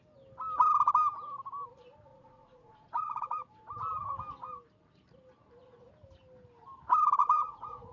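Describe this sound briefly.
Zebra dove (perkutut) singing.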